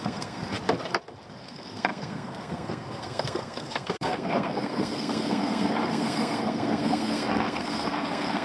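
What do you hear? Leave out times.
Wind buffeting the microphone and sea slapping around a small open boat, with a few sharp knocks.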